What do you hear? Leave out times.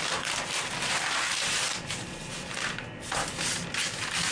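Parchment paper rustling and crinkling as it is handled and spread out on the counter.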